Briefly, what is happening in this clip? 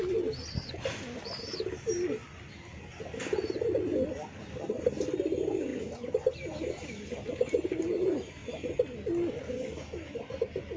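A flock of domestic pigeons cooing, their low coos overlapping and repeating over and over.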